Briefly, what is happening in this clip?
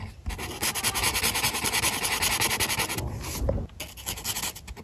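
Felt-tip sketch marker scratching across coloring-book paper as an area is filled in blue, in two long runs of back-and-forth strokes with short pauses between.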